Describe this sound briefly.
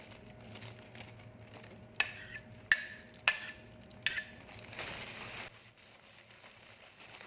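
Plastic disposable gloves crinkling and wet raw chicken squelching as hands rub seasoning into chicken drumsticks in a ceramic dish.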